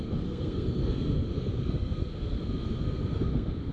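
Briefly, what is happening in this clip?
Motorcycle engine running under way, mixed with wind rushing over the camera microphone.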